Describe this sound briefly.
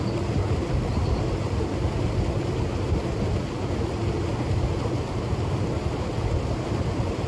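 Steady rushing of a nearby mountain stream, an even noise with no breaks.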